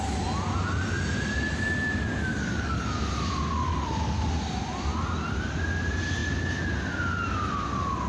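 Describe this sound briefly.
Emergency vehicle siren in wail mode: each cycle rises quickly in pitch.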